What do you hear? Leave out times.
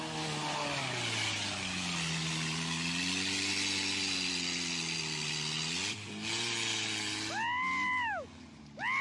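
Volkswagen Beetle engines revving hard, the pitch rising and falling again and again as the cars are driven through mud.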